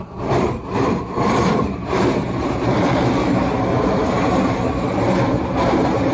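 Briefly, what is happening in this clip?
Propane torch flame burning steadily as it chars wooden boards.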